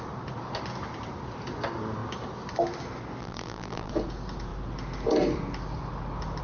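Scattered light clicks and knocks of the CNC mill's cable track and its mounting hardware being handled and set into place, with one sharp knock about 2.5 seconds in and a louder one near the end. A faint low hum comes in partway through.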